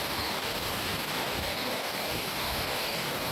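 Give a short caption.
Silt-laden floodwater of a swollen river rushing past in a steady, unbroken wash of noise.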